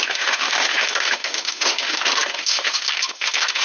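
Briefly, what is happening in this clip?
Cardboard and plastic packaging of Nerf toy blaster boxes crinkling, rustling and tearing as they are opened, with many small clicks and knocks of the plastic blasters and parts being handled.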